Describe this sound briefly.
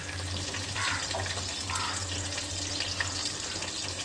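Marinated mushroom pieces frying in hot oil in an iron pan: a steady sizzle with many small pops and crackles.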